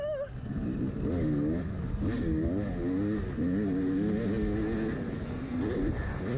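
Yamaha YZ250 two-stroke dirt bike engine being ridden hard: it revs up sharply just after the start, then its pitch rises and falls over and over as the throttle is worked.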